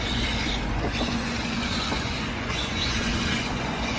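Steady outdoor background noise, a low rumble and hiss with a faint steady hum, and a few light clicks as the plastic chassis of a radio-controlled truck is handled.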